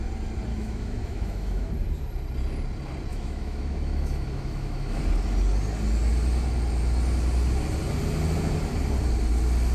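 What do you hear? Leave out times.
Alexander Dennis Enviro500 double-deck bus's diesel engine running under way.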